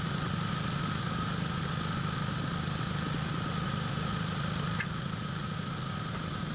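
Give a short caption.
Band saw running steadily while ripping timber into narrow strips, with a constant whine and a low hum.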